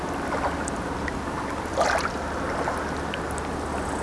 Lithuania, Sudeikiai, on the bridge
ambiences with cars passing by
13 September 2011, 11:30